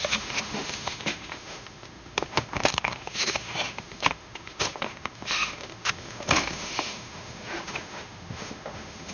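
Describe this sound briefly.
Handling noise from the camera being picked up and repositioned: rustling and crinkling with many irregular sharp clicks and knocks.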